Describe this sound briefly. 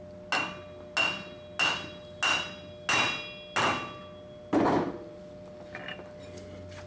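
A lead hammer taps an electric motor's end bell down onto the rotor shaft so its new ball bearing seats. It starts with a few light taps.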